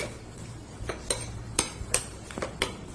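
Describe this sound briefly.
Metal fork clinking and scraping against a china plate while mixing mashed boiled egg with mayonnaise: irregular sharp clinks, some in quick pairs.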